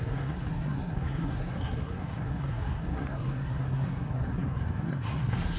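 An engine running steadily at an even pitch, a constant low hum. A brief hissing rush comes in about five seconds in.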